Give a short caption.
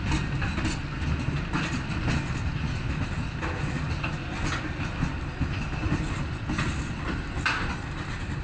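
Freight train of open box wagons rolling past: a steady low rumble with the wheels clacking over rail joints.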